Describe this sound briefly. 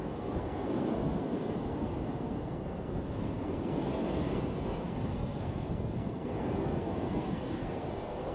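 Ocean swell surging and washing over a rock ledge just below, in slow swells, with wind buffeting the microphone.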